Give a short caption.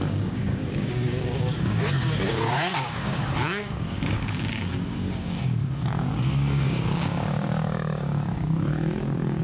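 Motocross dirt bikes revving on a dirt track, engine pitch rising and falling again and again as riders throttle up and ease off.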